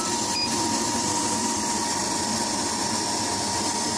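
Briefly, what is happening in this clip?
Leather laser cutting machine running.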